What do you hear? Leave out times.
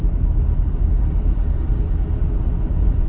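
Car interior noise while driving slowly on wet pavement: a steady low engine and road rumble.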